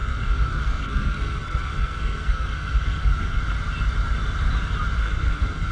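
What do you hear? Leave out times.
Cruiser motorcycle engine running under way at a steady cruising pace, with wind noise on the helmet-side or bike-mounted camera and a steady high whine over the low rumble.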